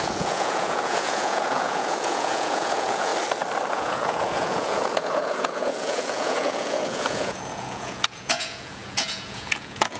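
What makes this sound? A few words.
skateboard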